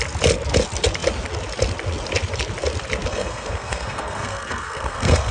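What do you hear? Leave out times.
A bicycle being ridden, heard with wind rumbling on the microphone, and scattered sharp knocks and rattles from the bike.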